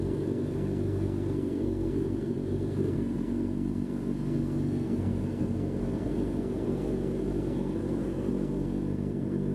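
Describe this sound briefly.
Suzuki RF600R motorcycle's 600 cc inline-four engine idling steadily, heard close to its exhaust silencer.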